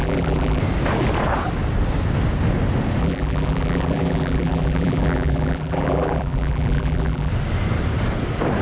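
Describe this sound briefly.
Motor scooter being ridden through town: a steady low engine drone under heavy wind buffeting on the microphone, with several louder surges of rushing noise.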